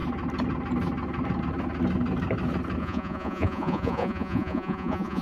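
Tractor diesel engine running steadily at low revs, with a few light clicks over it.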